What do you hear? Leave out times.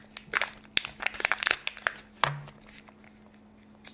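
Crinkly wrapper of a Kinder Joy egg being torn and peeled off by hand: crinkling and tearing in bursts.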